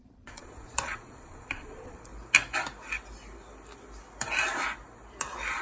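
Noodles boiling in a pot of water, stirred with chopsticks: a few sharp clicks and short scrapes of the chopsticks against the pot over the steady bubbling, starting about half a second in.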